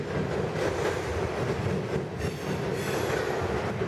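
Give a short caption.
Freight cars, covered hoppers and tank cars, rolling past at close range: a steady rumble of steel wheels on rail with repeated clacks.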